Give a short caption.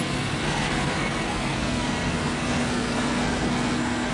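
Weber KLE 2000 wide belt sander running with a loud, steady machine noise as a board is fed in on its conveyor.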